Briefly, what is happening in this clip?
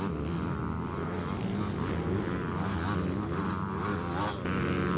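Minibike racing engines revving hard, the note rising and falling repeatedly as the rider accelerates and shifts, with a few brief dips in level.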